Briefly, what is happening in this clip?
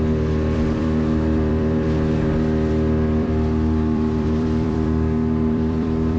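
Outboard motor of a small wooden boat running at a steady speed.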